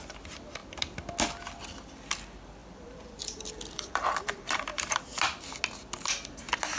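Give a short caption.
Olympus Trip 505 compact 35mm film camera being loaded: a run of sharp plastic clicks as the back door is opened, the film is laid in and the door is snapped shut.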